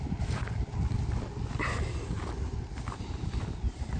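Footsteps of a person walking over dry grass, with steady low wind rumble on the microphone.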